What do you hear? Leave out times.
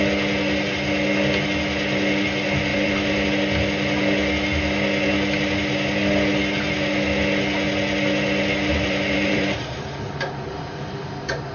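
Washer-dryer drum motor turning the laundry.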